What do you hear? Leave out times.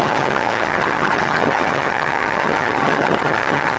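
Steady road noise from a moving vehicle: a dense, even crackling hiss of tyres and wind with no engine note standing out.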